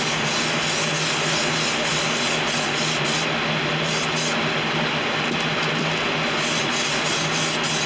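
Iwata airbrush spraying paint onto a lure blank, its air hiss going on and off in several passes with short pauses near the middle, over a steady low hum.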